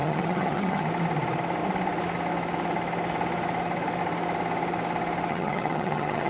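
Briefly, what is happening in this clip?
Steady mechanical whir and clatter of a film projector running.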